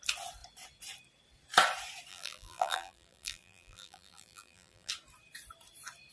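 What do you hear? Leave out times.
Metal spoon scraping the plate and scooping through a pile of crispy fried worms and mole crickets, with scattered sharp clicks and crackly rustles.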